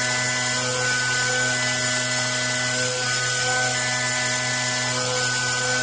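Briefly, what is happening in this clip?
A CNC mill spindle driving an indexable back draft cutter through a finishing pass in a deep metal pocket: a steady whine of several tones over a high hiss.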